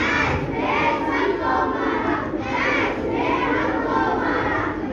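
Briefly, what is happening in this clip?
Young performers shouting their lines together in loud, rhythmic bursts, over the noise of a large crowd of schoolchildren.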